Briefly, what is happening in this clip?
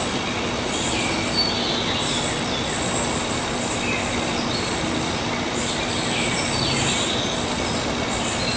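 Outdoor nature ambience: insects trill steadily in a very high pitch, broken into short pulses.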